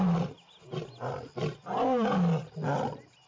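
African lions roaring: two long roars that fall in pitch, one at the start and one about one and a half seconds in, each followed by shorter grunting calls.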